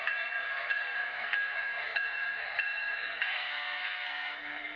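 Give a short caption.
Onboard DCC sound decoder of an HO-scale Athearn Genesis SD70ACe model playing diesel locomotive running sounds through its small speaker as the model moves slowly along the track.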